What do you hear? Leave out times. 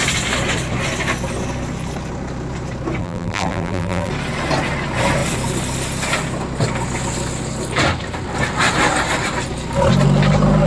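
JCB 3DX backhoe loader's four-cylinder diesel engine running under load as it lifts and tips a bucket of gravel into a steel tipper body, with stones rattling and pouring and a few sharp knocks.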